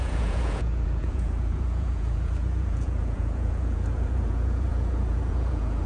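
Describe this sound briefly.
Mitsubishi Lancer Evolution VI's 2.0-litre turbocharged 4G63 four-cylinder idling steadily, with a deep, even low rumble.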